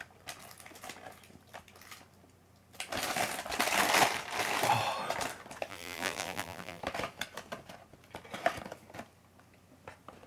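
Crinkling and crackling of chip packaging being handled, with scattered small clicks and a denser run of rustling in the middle.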